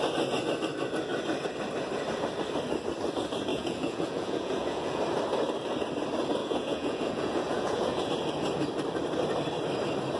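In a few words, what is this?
freight train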